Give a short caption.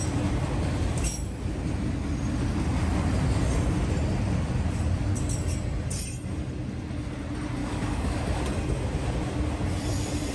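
Autorack freight cars of a passing freight train rolling by close at hand: a loud steady rumble of steel wheels on rail.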